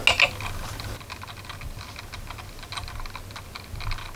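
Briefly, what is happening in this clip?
Handling noise as a small glass USB bulb and a phone are picked up and moved.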